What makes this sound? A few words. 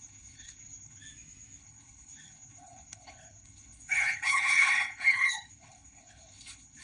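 bird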